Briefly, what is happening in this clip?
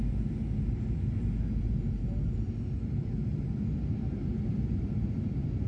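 Airliner cabin noise during landing.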